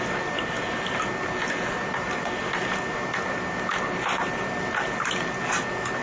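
Hands working in the water of a sump pit while refitting a submersible sump pump's discharge pipe: light, irregular splashes and sloshing with small plastic clicks and knocks, over a faint steady hiss.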